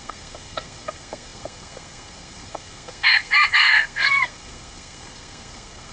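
Wild junglefowl rooster crowing once: a short, clipped four-part crow of about a second, the last part falling. A few faint short clucks come before it.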